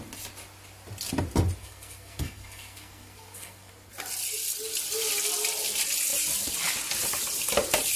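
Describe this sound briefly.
Plastic fridge organizer baskets knocking a few times as they are pulled from the crisper drawer.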